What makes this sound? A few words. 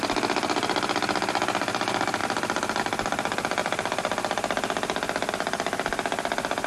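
boat engine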